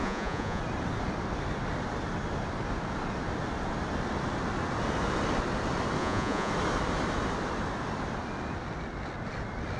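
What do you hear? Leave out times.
Steady rush of airflow over the microphone of a camera in flight, swelling and easing several times.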